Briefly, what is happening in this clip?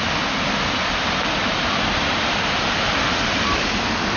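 Waterfall: a steady rush of falling water, growing slightly louder.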